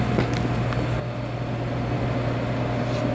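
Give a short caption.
Steady low hum of room tone with a few faint clicks and taps.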